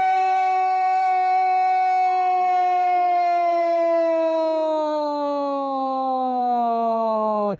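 Football commentator's long, drawn-out shout of "¡Gol!" calling a goal: one loud, held note lasting nearly eight seconds that sags in pitch over its last few seconds before he breaks off to breathe.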